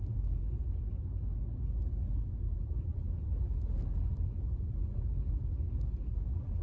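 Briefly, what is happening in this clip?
Low, steady road and engine rumble of a car driving slowly in traffic, heard from inside the cabin.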